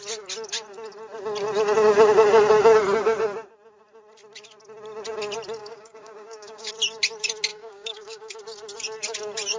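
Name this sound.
housefly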